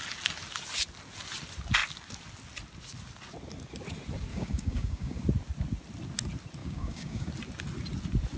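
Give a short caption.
Small twig-bundle fire crackling, with scattered sharp snaps and pops as the dry twigs catch.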